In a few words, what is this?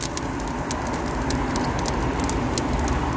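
frying food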